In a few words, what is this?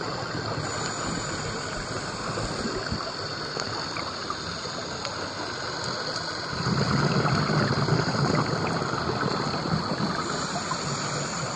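scuba bubbles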